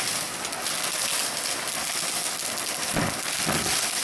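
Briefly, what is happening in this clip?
Vacuum cleaner running with a steady rushing hiss, while debris sucked into it clatters and cracks in irregular bursts, bunched in clusters.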